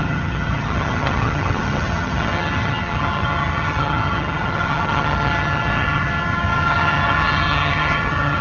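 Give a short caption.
Diesel locomotive's multi-chime air horn sounding in several blasts as a train approaches.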